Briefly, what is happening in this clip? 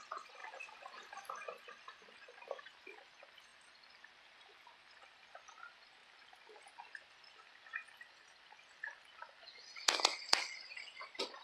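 Breaded crappie fillets deep-frying in hot peanut oil in a wire fry basket: a steady, fine crackle of small pops and bubbles.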